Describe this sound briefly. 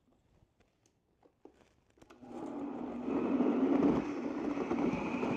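A few light clicks and knocks.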